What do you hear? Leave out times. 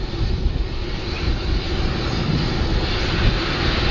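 Low rumble of a train running on the line.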